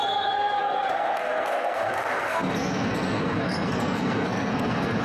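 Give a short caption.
Live game sound in a large hall: a basketball dribbling on the wooden court under continuous voices from the players and the stands.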